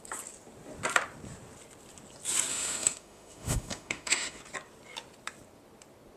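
Handling noises of a craft project: a short rustle of stiff artificial lavender stems, a sharp knock on the table a little past halfway, and a few light clicks.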